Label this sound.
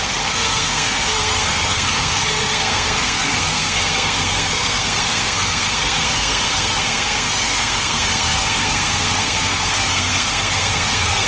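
band saw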